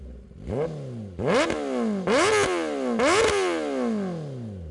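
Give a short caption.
2022 Kawasaki Ninja ZX-10R inline-four with an SC Project S1 exhaust, revved while standing in several sharp throttle blips. Each rev rises fast and falls back more slowly.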